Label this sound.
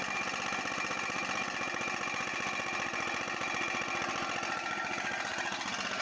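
leaf blower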